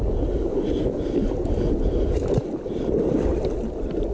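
Steady low rushing of river water close to the microphone, mixed with wind on the microphone.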